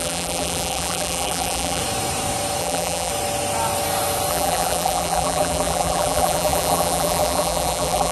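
Plastic extrusion line machinery running: a steady hum and whine of motors and the hopper dryer's blower, with a few held tones over an even noise. It grows slightly louder about halfway through.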